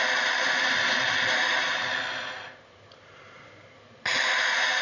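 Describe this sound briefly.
Trumpet without its mute, blown right at the microphone.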